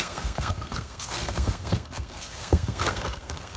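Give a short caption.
Close-up handling noise: irregular rustling and crackling of grass and a cardboard box, with scattered small knocks and clicks.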